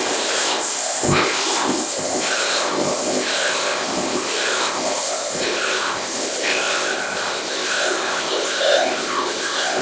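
Vacuum cleaner running steadily, its brush nozzle stroked through a cat's fur, the noise of the suction rising and dipping slightly as the nozzle moves.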